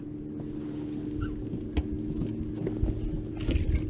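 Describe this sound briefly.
Steady hum of a boat motor at trolling speed.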